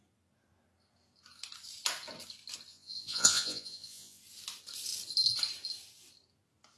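Small plastic bottle cap clattering and skittering across a hard tiled floor as a kitten bats and chases it: a quick flurry of clicks and knocks from about one and a half seconds in to about six seconds, the loudest strike about three and a half seconds in, then a couple of faint clicks near the end.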